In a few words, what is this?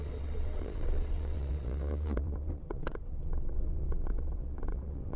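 car engine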